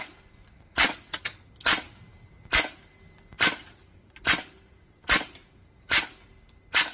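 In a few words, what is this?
airsoft rifle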